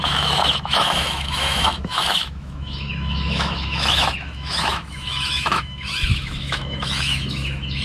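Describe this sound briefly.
Axial SCX24 1/24-scale RC crawler driving over rocks: its small electric motor and gears whine, with many clicks and scrapes of the tyres on stone and dry leaves.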